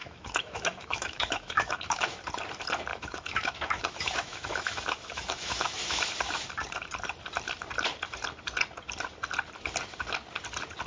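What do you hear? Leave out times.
Dog lapping pet milk from a stainless steel tray, a fast run of wet laps with the tongue and muzzle now and then clinking the metal.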